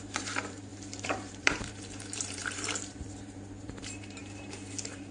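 A metal spoon stirring wet oat-and-yogurt batter in a glass bowl: quiet wet squelching with scattered light clicks and scrapes of the spoon against the glass, over a steady low hum.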